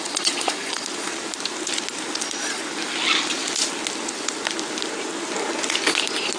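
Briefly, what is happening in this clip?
Wood campfire of dry branches crackling, with irregular sharp snaps and pops.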